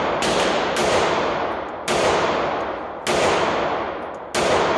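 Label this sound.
pistol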